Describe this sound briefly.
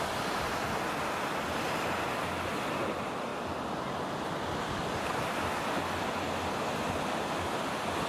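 Small Baltic Sea waves breaking and washing onto the beach in a steady, continuous rush, with wind buffeting the microphone.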